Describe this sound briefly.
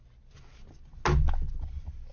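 Cardboard trading-card box being opened by hand: a handful of sudden scrapes and knocks as the box parts slide and are set down.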